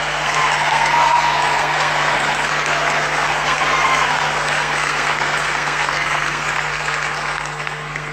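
Large audience applauding, swelling over the first second, holding steady and slowly easing off near the end.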